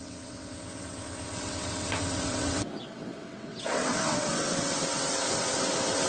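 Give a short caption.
Parkside Performance PPSK 40 A2 plasma cutter cutting steel plate.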